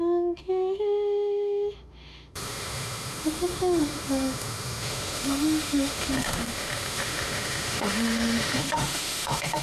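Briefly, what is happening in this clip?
Thinly sliced beef sizzling in sesame oil in a pot as it is stir-fried, with a spatula clicking and scraping against the pot.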